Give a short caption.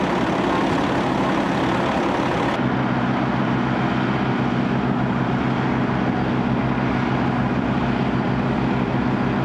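Truck engines running steadily, the sound changing abruptly at two cuts.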